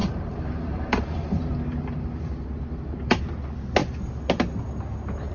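A metal spoon clinking against a glass dish while chopped fish and shrimp ceviche is stirred. There are a handful of sharp clicks at irregular intervals, two in quick succession near the end, over a steady low hum.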